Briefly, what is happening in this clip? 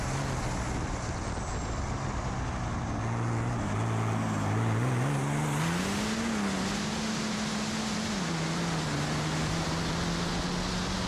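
6.7 Cummins inline-six race diesel with compound turbochargers pulling hard uphill, its pitch climbing and dropping back several times with throttle and gear changes, under a heavy rush of wind past the open cockpit. A few short high whistles fall in pitch along the way.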